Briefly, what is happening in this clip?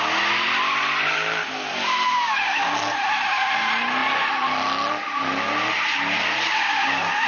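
Ford Mustang doing drift donuts: the engine revs up and down over and over beneath a steady high squeal from the spinning rear tyres.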